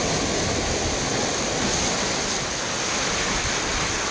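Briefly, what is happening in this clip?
Whitewater rapids rushing steadily, a dense loud roar of churning river water.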